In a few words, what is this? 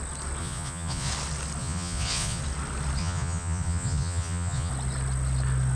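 slingshot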